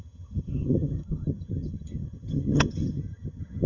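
A single sharp crack of a golf club striking the ball, about three-quarters of the way in, over a steady rumble of wind on the microphone.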